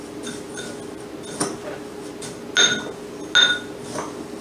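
A spoon stirring dry seasoned panko breadcrumbs in a ceramic bowl, clinking against the bowl's side a few times; the two loudest clinks ring briefly and come close together about three seconds in.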